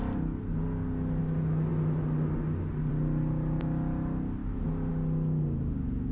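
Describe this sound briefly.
Straight-piped SRT Jeep V8 droning loudly at highway cruise, heard from inside the cabin. The exhaust note steps and bends in pitch a few times as the throttle and gears change.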